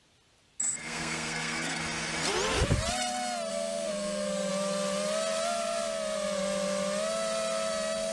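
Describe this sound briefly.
Quadcopter drone's electric motors and propellers.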